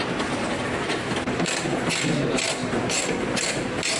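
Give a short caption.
Electric screwdriver and bolt hardware at a DC circuit breaker's bus bar terminal.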